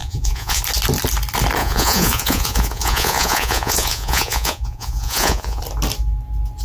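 A Pokémon booster pack's foil wrapper crinkling as it is opened and the cards are slid out. The crackling is dense for about the first five seconds, then thins to a few light rustles.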